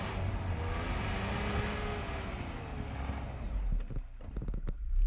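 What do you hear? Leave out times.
Jeep Wrangler's engine revving up and down as it pushes through deep snow, its pitch rising and falling several times over a heavy low rumble.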